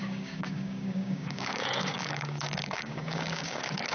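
Hands handling a Beyblade's crinkly plastic packaging: one sharp click early, then a run of rustles and clicks in the second half, over a low steady hum.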